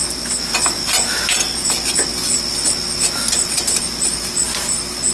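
Scattered light metallic clicks and taps of drum brake hardware being handled: the star-wheel adjuster is worked in between the brake shoes while they are spread apart by hand.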